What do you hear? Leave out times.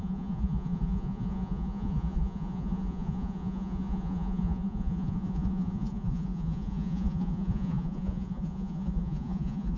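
Wind buffeting the microphone of a camera on a moving bicycle, a steady low roar mixed with tyre noise on the tarmac.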